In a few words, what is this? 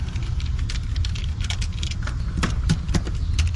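screwdriver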